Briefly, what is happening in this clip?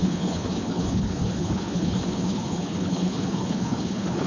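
Keihan 9000-series electric train standing at a station platform with its doors open, its onboard equipment humming steadily.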